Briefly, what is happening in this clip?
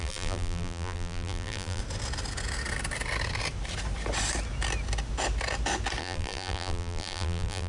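Scissors cutting through paper card in a long run of irregular snips.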